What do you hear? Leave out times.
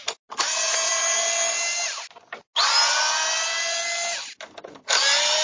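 Small cordless electric screwdriver whirring in four short runs, driving out the Torx 20 screws of the mower's switch cover.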